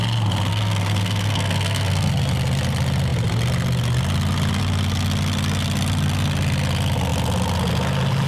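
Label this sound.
truck engine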